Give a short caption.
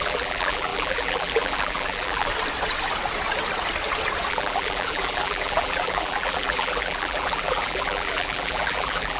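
A stream of water flowing with a steady, continuous rushing and babbling that does not let up.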